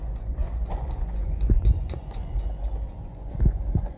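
Footsteps on gravel, a handful of uneven steps, over a steady low rumble.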